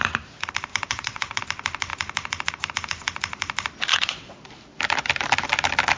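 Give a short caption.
Mechanical keyboard typing: a GEON F1-88 aluminium board with JWK ALS linear switches (nylon housings, POM stems, lubed with Krytox 205g0), an FR-4 plate and PBT keycaps.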